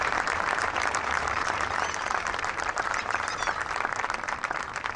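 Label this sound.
crowd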